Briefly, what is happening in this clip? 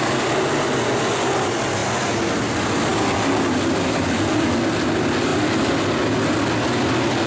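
A field of IMCA Modified dirt-track race cars with V8 engines running hard together, a loud, steady mass of engine noise.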